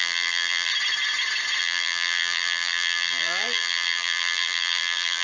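Drill driving a flatbed truck strap winch through a shaft adapter, spinning the winch drum to wind it up. The drill motor makes a steady, high whine, with mechanical rattle from the turning winch.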